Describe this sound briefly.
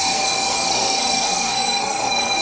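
N700-series Shinkansen train pulling slowly into the platform.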